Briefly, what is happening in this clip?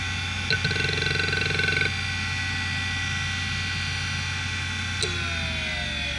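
IBM Deskstar 3 DAQA-33240 3.5-inch 5400 rpm hard drive spinning up.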